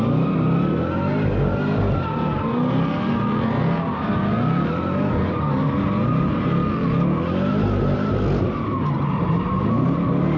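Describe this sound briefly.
Car spinning donuts: its engine revs up and down over and over, with tire squeal throughout.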